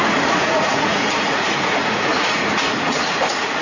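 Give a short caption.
A passenger train running along the track, heard from inside a carriage: a steady rattling rumble with the clatter of the wheels over the rails.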